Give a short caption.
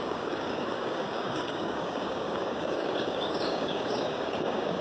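Steady rushing of a river.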